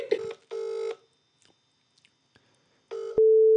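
A short burst of laughter, then telephone line tones from the phone's speaker: a short tone about half a second in, and after a quiet gap a steady, even tone that starts about three seconds in and is the loudest sound here.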